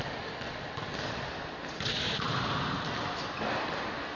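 Volleyballs being struck and bouncing on a hard indoor court floor, a scatter of sharp smacks with the loudest pair about two seconds in, echoing in a large sports hall.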